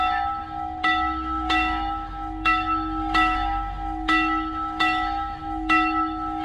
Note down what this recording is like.
The sound of the noon church bells on a sunny, mild windy late summer day. In the background the sound of traffic from the nearby main road. Tandel, Kirche, Glocken, Das Geräusch der Mittagsglocken der Kirche an einem sonnigen milden windigen Spätsommertag. Im Hintergrund das Geräusch von Verkehr von der nahen Hauptstraße. Tandel, église, cloches, Le son du carillon de midi à l’église enregistré un jour d’été ensoleillé et légèrement venteux. Dans le fond, on entend le bruit du trafic sur la grand route proche.